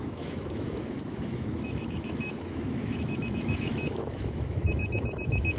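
Handheld metal-detecting pinpointer probe beeping in short, high-pitched pips as it is worked through the loose soil of a dug hole. The pips come in runs, a few about one and a half seconds in and growing faster and closer together near the end as the probe closes on the buried target. Wind rumbles on the microphone underneath.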